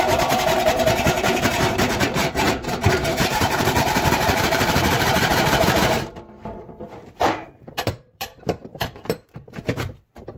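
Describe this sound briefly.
Hand hacksaw cutting through the sheet metal of a dryer door held in a vise.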